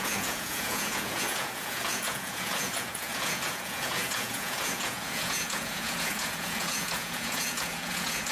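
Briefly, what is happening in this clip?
Wire straightening and cutting machine running.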